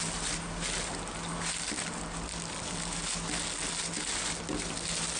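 Bamboo sushi rolling mat wrapped in cling film, squeezed and pressed by hand around a sushi roll: soft rustling and crinkling of the film with a few light clicks from the bamboo slats, over a steady low hum.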